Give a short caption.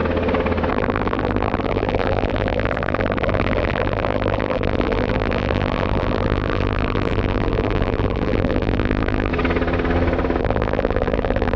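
Piston aircraft engines droning steadily, several steady tones layered over the noise of the running engines and propellers.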